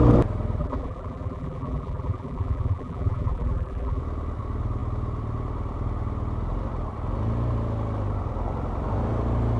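BMW adventure motorcycle's engine running at low revs as the bike rides slowly, a steady low rumble. A louder stretch with more wind cuts off abruptly about half a second in.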